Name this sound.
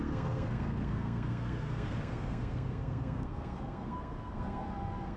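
siren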